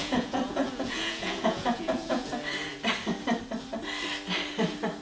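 Sustained laughter in quick, short bursts, several per second, the deliberate free laughing of a laughter-yoga exercise. A steady low tone runs underneath.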